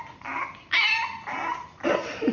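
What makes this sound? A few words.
puppy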